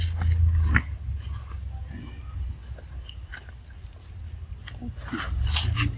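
Scattered soft crunches and clicks as pig-tailed macaques move about on dry leaves and rock, over a steady low rumble. The clicks come thicker about four and a half to five and a half seconds in.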